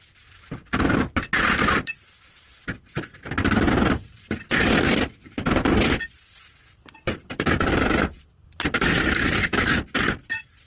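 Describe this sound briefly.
Body hammer working the sheet-steel fender of a 1936 Chevy pickup in repeated short bursts of blows, knocking dents flat with hammer and dolly. Between the bursts a hand rubs across the metal, feeling for high and low spots.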